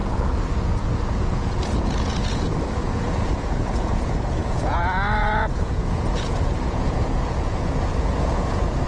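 Wind buffeting an action camera's microphone on a moving bicycle: a loud, steady rumble and rush. A short wavering tone is heard about four and a half seconds in.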